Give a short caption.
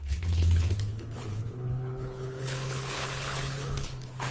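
Foil wrappers of 2020 Panini Select football card packs crinkling and tearing as the packs are ripped open and handled.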